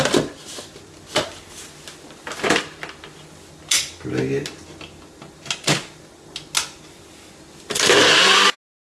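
Plastic NutriBullet cup clicking and knocking as it is handled and set onto the base, then the NutriBullet blender motor starts loud near the end and cuts off abruptly after under a second.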